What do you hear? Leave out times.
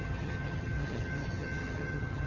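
Freight train of boxcars rolling past close by: a steady heavy rumble of steel wheels on the rails, with a thin, steady high-pitched tone ringing over it.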